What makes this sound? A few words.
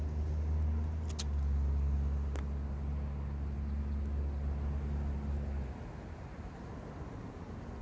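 engine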